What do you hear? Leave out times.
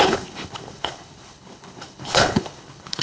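Cards and paper being handled: irregular rustling with a few sharp taps against plastic.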